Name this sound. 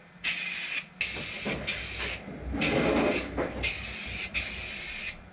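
spray can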